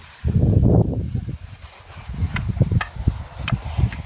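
Wind buffeting the microphone in gusts, a low rumble that comes and goes. A few sharp clicks fall in the second half.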